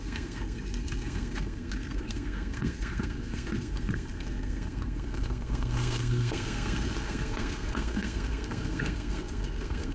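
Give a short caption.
Thai omelette sizzling as it fries in a nonstick frying pan, with scattered clicks and scrapes of a metal spatula against the pan.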